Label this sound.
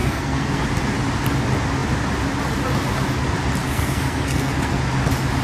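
ambient noise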